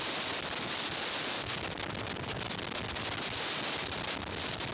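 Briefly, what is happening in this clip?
Strong wind rushing over a phone microphone, a loud, steady rush that overloads it, with a hiss strongest in the high range and no break.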